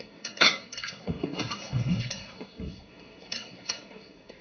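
Metal spoons clinking and scraping against ceramic bowls as rice is scooped up, in a few faint, scattered clicks.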